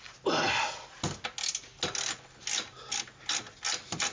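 Ratchet wrench clicking in short, irregular runs as a bolt in a BMW E39's front suspension is worked from underneath, with one brief louder noise about half a second in.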